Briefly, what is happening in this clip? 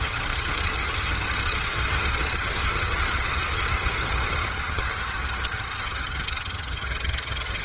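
Go-kart engine running at speed on the track, heard from an onboard camera mounted on the kart. It runs steadily throughout, with a deep rumble underneath.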